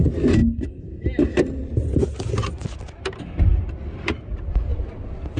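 Irregular clicks and knocks from the plastic interior trim and storage compartment of a Ram pickup being handled.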